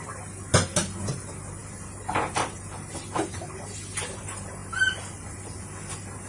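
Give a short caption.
White wagtail handling a superworm (Zophobas larva) on a hard countertop: a few sharp, irregular taps and knocks of beak and larva against the surface.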